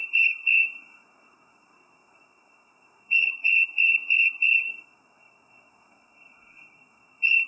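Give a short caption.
A songbird singing.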